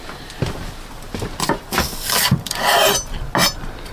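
Kitchen knife chopping greens on a wooden chopping board: irregular knocks of the blade on the wood, with a couple of longer scraping sounds in the middle.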